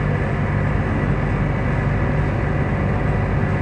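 Steady background hum and hiss with no distinct events: room noise, such as an air conditioner or fan, picked up by the recording microphone.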